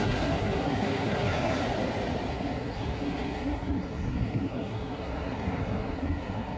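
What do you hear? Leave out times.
Suburban train running on the rails: a low rumble with a steady hum.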